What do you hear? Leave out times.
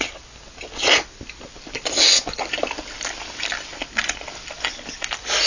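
Close-miked eating sounds: biting and chewing a piece of fried fish cake.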